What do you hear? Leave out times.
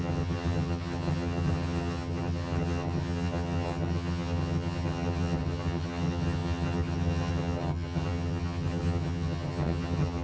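Motorcycle riding at a steady speed: a constant low engine hum under heavy wind noise on the microphone, with a faint steady high whine.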